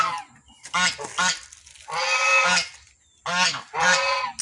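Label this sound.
goose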